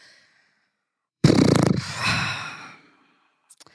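A woman's long, heavy sigh blown into a close-up microphone. It comes in suddenly about one and a half seconds in and trails off over the next second and a half, with a faint breath before it.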